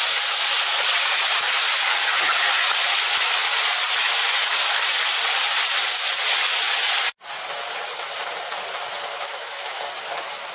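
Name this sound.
frying meat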